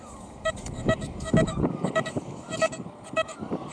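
XP Deus metal detector giving its target signal: a string of short beeps, all at one pitch and many in pairs, as the coil is swept back and forth over a coin.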